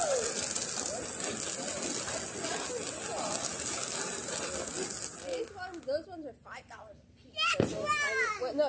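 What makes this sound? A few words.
firework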